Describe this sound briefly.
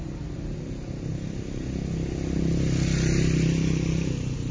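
A motorcycle passes along the street.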